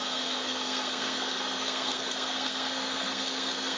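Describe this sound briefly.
Beaba Babycook steamer-blender's blender motor running steadily at one pitch, pureeing steamed butternut squash.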